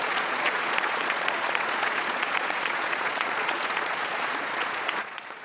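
Audience applauding: dense, steady clapping that drops off about four and a half seconds in and fades away.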